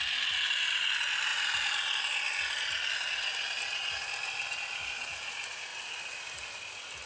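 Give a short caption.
Hornby OO gauge Class 50 model diesel running on garden track: the clatter of the model's motor and wheels, mixed with the English Electric engine sound from its Howes DCC sound chip through a small speaker, pitch rising and falling.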